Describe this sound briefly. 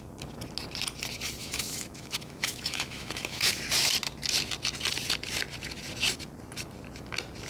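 Small plastic packaging being opened and handled by hand: irregular rustling, crinkling and sharp clicks.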